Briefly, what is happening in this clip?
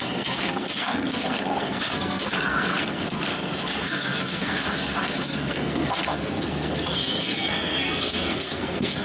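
Repeated clinks and knocks of a steel mug against a large aluminium pot and small clay pots as a milky junnu mixture is scooped and poured.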